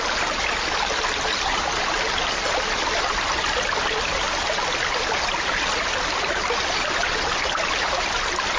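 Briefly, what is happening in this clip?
Shallow stream water running steadily over pebbles, a constant babble with many small splashes.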